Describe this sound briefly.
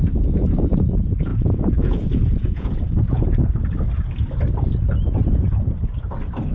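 Gusty wind buffeting the microphone in a loud, low rumble that rises and falls, over choppy water around a small open aluminium boat.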